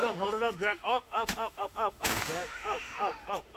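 Ground firework burning on the pavement, giving off a rapid run of short whistling chirps, several a second, each rising and falling in pitch. Two sharp bangs break in partway through.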